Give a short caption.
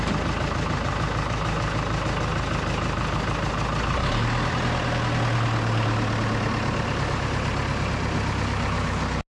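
Oliver 66 diesel tractor's four-cylinder diesel engine running steadily and loudly.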